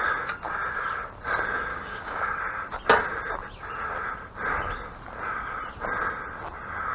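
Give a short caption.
Crows cawing over and over in a long, raspy series.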